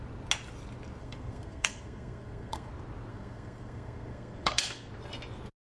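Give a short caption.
Metal spoon clinking against a plastic cup while scooping chopped fruit.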